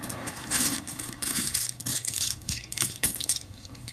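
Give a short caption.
Small dominoes clicking and clacking together as a handful is shuffled between the hands and let fall onto the pile, in irregular runs of sharp clicks and rattles.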